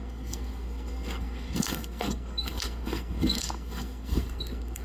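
Slime being stretched and squished by hand, giving a series of sharp pops and clicks, about seven of them, starting about two seconds in.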